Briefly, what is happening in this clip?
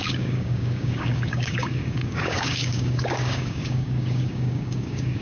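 Irregular splashing and sloshing of bare feet wading in shallow muddy water, over a steady low hum.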